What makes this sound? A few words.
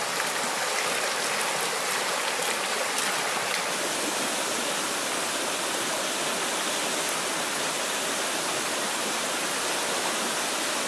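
river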